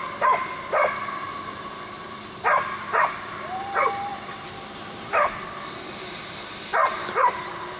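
Hunting dog barking, short sharp barks mostly in pairs, about nine in all. A faint thin steady tone sounds in the middle.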